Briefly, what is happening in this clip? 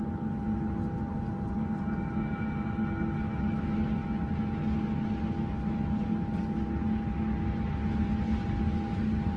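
A steady, dense drone with a rumbling low end and several held tones over it, unchanging in loudness.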